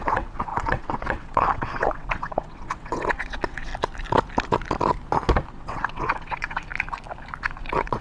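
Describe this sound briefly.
A French bulldog eating raw ground meat from a bowl: continuous chewing with many quick, irregular clicks.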